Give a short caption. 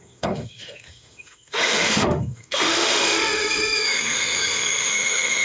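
Cordless drill with a twist bit drilling out the brad pin that holds a shovel handle in its socket. A few short knocks come first.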